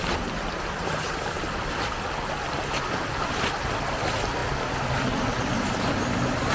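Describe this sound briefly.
River water rushing over a shallow, stony riffle: a steady rush of running water that grows slightly louder over the stretch.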